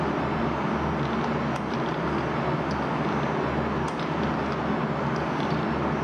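Steady drone of running shop machinery: a low hum under an even rushing noise, with a few faint ticks.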